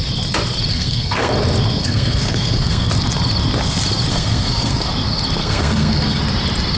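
Crickets chirping steadily in the background, with a few scattered knocks and thuds, the clearest about a second in and again near the end.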